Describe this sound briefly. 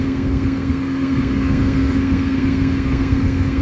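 Holland MobileWelder rail-welding truck running with a steady hum while it flash-butt welds a rail joint.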